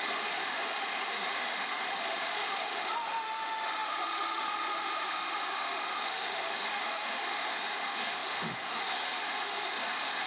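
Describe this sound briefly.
GWR 52xx 2-8-0 tank engine No. 5238 hissing steadily with escaping steam.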